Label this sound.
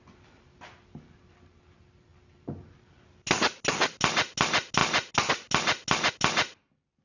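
nail gun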